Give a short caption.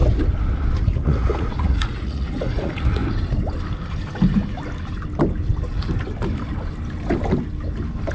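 Water slapping and sloshing against a boat's hull, with wind rumbling on the microphone and scattered small knocks.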